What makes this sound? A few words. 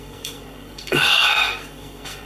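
gasp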